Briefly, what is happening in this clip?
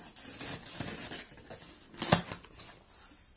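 Scissors snipping and scraping through packing tape on a cardboard box.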